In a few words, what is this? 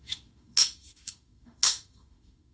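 screwdriver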